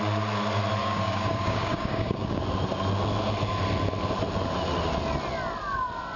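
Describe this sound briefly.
Electric motors and propellers of an FPV multicopter, heard close from the onboard camera, running with a steady whine.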